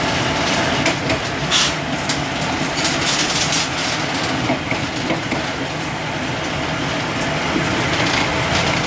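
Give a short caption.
Taiwan Railway DR2700 series diesel multiple unit heard from inside its front cab, its diesel engine running steadily as the train pulls away from a station and runs along the line. Occasional clicks from the running gear over the track.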